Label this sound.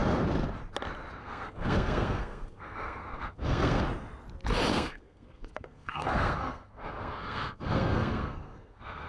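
breathing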